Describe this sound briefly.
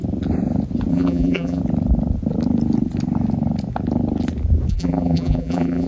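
Kitten purring steadily.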